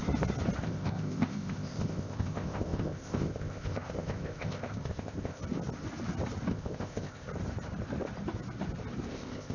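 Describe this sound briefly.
Steam train hauled by GWR Small Prairie 2-6-2 tank engine No. 5542 running along the line at speed, heard close behind the engine: a steady, loud running noise of the locomotive and wheels on the rails.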